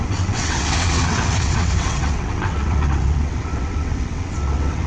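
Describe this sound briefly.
Heavy diesel engines of an excavator and dump truck running steadily.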